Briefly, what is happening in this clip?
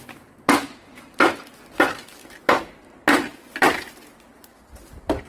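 A series of sharp blows on wood.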